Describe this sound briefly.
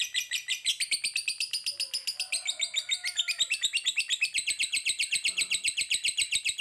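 Lovebird's long ngekek.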